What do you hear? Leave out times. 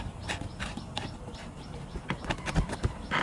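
Scattered light clicks and knocks of a screwdriver and plastic trim being handled around a Proton Wira's manual gear lever console during reassembly, irregular and spaced out, over a faint low background hum.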